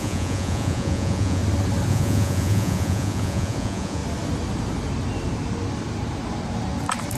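Steady low rumble, with a short sharp click about six and a half seconds in.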